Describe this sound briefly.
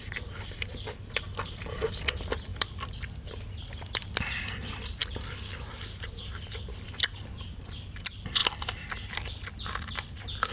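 Close-up chewing of raw vegetables and beef larb, with frequent short crisp crunches and wet mouth clicks over a steady low hum.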